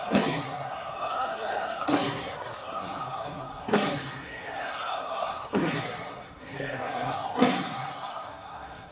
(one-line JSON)
{"title": "Daren St., Tamsui Dist., 新北市 - Traditional troupes", "date": "2015-06-20 16:36:00", "description": "Traditional festival parade, Traditional troupes\nZoom H2n MS+XY", "latitude": "25.18", "longitude": "121.44", "altitude": "45", "timezone": "Asia/Taipei"}